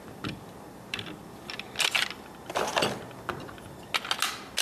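Smith & Wesson M&P Shield 9mm pistol and its magazine being handled: a run of scattered plastic-and-metal clicks and clacks, with a few sharp clicks near the end as the magazine meets the grip, the last one the loudest.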